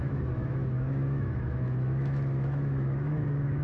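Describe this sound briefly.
Snowmobile engine running steadily under way, its note holding at a fairly even pitch with brief rises and dips in revs a few times.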